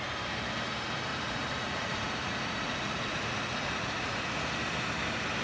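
Cugir FU-36 universal milling machine's feed drive running the knee and table upward at rapid traverse: a steady whine of gearing over a motor hum, lifting a little just after the start and then holding even.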